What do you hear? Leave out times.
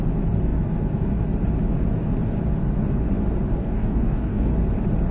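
Steady rumble of a moving car heard from inside its cabin: engine and tyre-on-road noise at an even cruising pace.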